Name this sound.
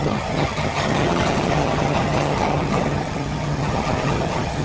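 diesel engine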